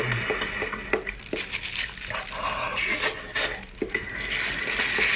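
Disposable plastic gloves crinkling and rustling as the hands move, with scattered light taps and clicks from handling a paper food box.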